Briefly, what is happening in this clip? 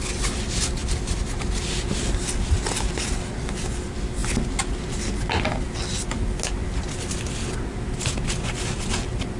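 Trading cards being handled: cards slid and flipped through in the hands and set down on the table, with quiet rustling and scattered sharp taps.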